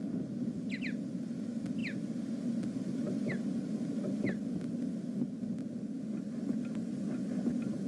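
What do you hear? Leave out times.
A steady low rumble.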